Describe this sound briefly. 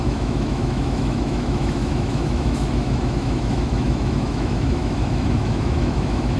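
PAZ 320414 minibus engine idling while the bus stands still, heard from inside the passenger cabin as a steady low drone.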